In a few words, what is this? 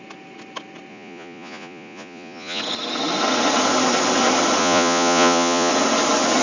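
milling machine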